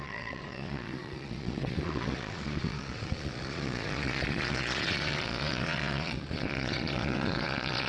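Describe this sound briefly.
Drift cars' engines revving hard, their pitch rising and falling over and over, with tyres screeching as the cars slide sideways.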